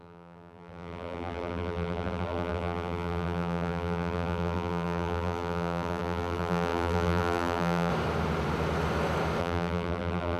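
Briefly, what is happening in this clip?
Open-air shuttle tram's engine running steadily under way, with road noise.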